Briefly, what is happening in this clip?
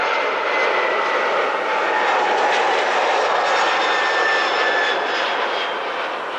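Jet airliners on final approach to land passing low overhead one after another (Airbus A320, Boeing 737, Airbus A319): a steady jet-engine roar with thin engine whines sliding down in pitch.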